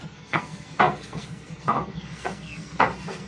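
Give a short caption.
Several sharp wooden knocks and clacks, the sound of a rolling pin working dough on a wooden board, over a low steady hum.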